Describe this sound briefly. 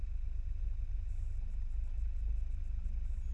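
Maruti Suzuki Gypsy 4x4 engine idling with a steady low rumble, heard from inside the cabin.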